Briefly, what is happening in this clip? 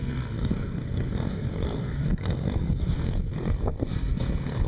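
Dirt bike engines running and revving on a motocross track, a steady, wavering engine drone.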